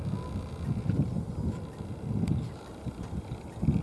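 Low, uneven rumble of wind buffeting the camera's microphone, with a few faint bumps from the hand-held camera.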